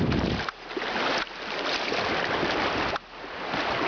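Rushing whitewater river water heard from a canoe, a steady noisy rush. Wind buffets the microphone at first and cuts off suddenly under a second in.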